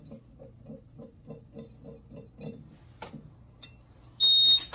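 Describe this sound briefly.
Hand tools clicking and clinking against metal parts of a stripped-down scooter engine.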